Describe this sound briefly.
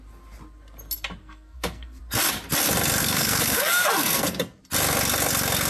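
Cordless impact wrench running in repeated bursts.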